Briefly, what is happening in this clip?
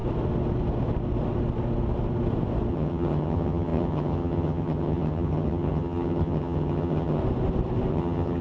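Motorcycle engine running at road speed.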